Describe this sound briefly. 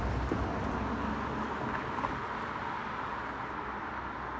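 Road traffic: cars passing along a village street.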